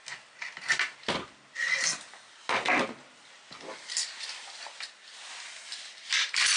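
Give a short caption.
Steel parts of a Century Arms WASR-10 AK-pattern rifle clicking and clacking as it is taken apart by hand, its parts fitting tightly.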